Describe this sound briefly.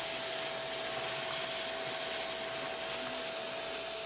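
Shark vacuum with a crevice tool running, a steady motor whine over the rush of suction air. Occasional faint crunches and rattles come through as sequins and paper bits are sucked up.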